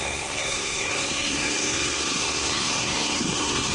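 Tattoo machine running with a steady buzz as the needle works on skin, getting a little louder about two seconds in.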